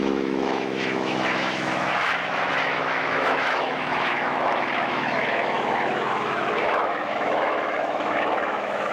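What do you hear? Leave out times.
Chance Vought FG-1D Corsair's Pratt & Whitney R-2800 eighteen-cylinder twin-row radial engine running at full takeoff power as the fighter lifts off and climbs away, a loud, steady drone.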